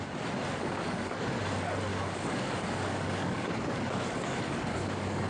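A 2 ft 6 in narrow-gauge train running along the track: a steady rumble with a low hum, faint rail clicks and a few brief, faint wheel squeals.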